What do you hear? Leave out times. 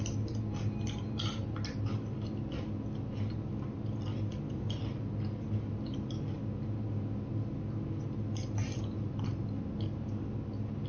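A person chewing crunchy papad.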